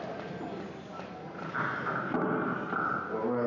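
Scattered clapping from a congregation, thinning out and dying away, with some voices. A single sharp knock comes about two seconds in.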